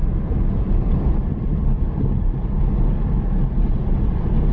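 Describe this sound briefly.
Steady engine, tyre and wind noise inside a car cruising at about 50 mph, a dense low rumble.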